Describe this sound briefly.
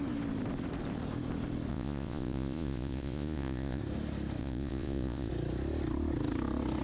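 Dirt bike engine being ridden hard on a dirt track, its revs rising and falling over and over as the rider works the throttle and gears.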